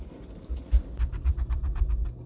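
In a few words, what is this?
knife cutting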